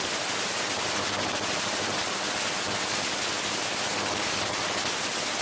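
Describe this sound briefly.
A gyroplane's engine and pusher propeller droning in steady cruise.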